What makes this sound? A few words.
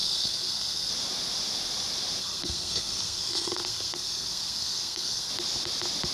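insects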